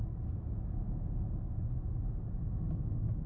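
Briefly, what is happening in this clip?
Toyota Corolla 1.6 Valvematic four-cylinder petrol engine and road noise heard from inside the cabin while driving.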